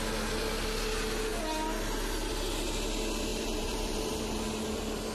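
Indian Railways WAP-7 electric locomotive and its coaches passing close by: a loud, steady rumble of wheels on rail with a steady hum through most of it, and a brief short tooting note about one and a half seconds in.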